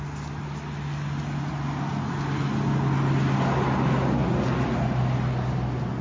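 A vehicle passing by: its noise swells to a peak about three and a half seconds in and then fades, over a steady low hum.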